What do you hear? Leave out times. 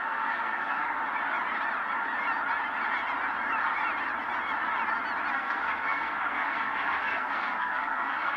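A large flock of Ross's geese calling all at once: a steady, unbroken chorus of many overlapping honks.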